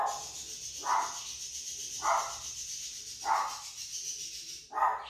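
Five loud, short animal calls spaced about a second apart, over a steady high hiss; the sound cuts off suddenly at the end.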